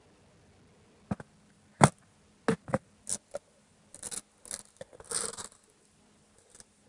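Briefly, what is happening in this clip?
Red-eared slider's claws and shell clicking and scraping against the glass and fittings of its tank as it climbs.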